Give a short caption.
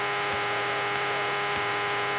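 Cessna 172 engine and propeller droning steadily in level cruise flight, a constant hum with several fixed tones heard in the cockpit, with no change in power.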